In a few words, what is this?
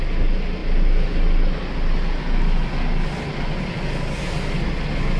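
machine hum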